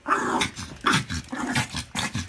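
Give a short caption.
A small dog barking and growling in quick, irregular bursts at a clothes iron held toward it.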